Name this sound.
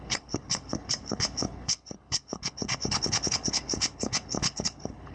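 air blower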